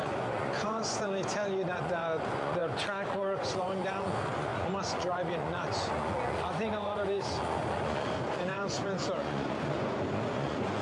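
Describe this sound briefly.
TTC Line 1 subway train running between stations, heard from inside the car: a steady rumble of wheels and motors, with a few short clicks from the track.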